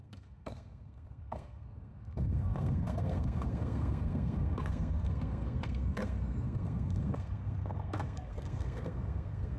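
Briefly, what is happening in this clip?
Skateboard wheels rolling on smooth concrete with a steady low rumble. Many sharp wooden clacks sound over it, from the board popping, hitting and sliding on a concrete ledge, and landing.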